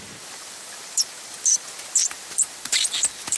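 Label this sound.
mouse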